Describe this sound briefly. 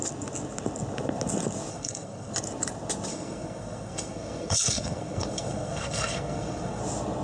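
Handling noise: scattered small clicks and rustles.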